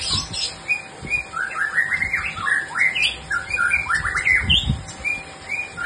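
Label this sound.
songbird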